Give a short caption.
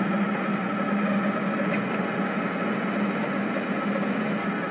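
Rostock delta 3D printer running mid-print, a steady mechanical hum from its motors and fans as the hot end lays down a thin wall.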